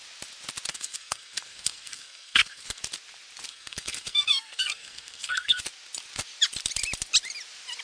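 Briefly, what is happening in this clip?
Shovels scraping and chopping into dirt: an irregular run of short scrapes and knocks.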